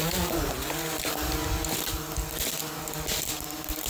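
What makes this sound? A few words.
drone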